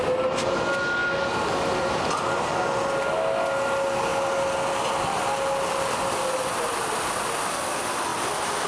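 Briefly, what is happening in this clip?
Amusement ride's lift machinery running under a steady loud rushing noise as the gondola climbs.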